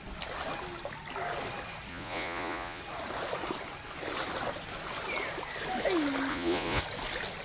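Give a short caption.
Floodwater sloshing and splashing in uneven strokes, with short high chirps recurring over it.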